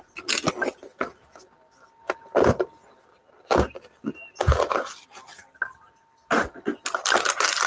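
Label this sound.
shrink wrap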